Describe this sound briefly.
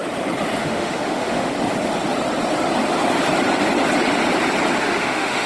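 Ocean surf.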